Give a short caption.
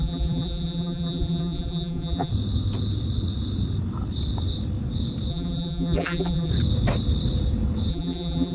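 Small hammer striking a motorcycle stator: scattered light taps.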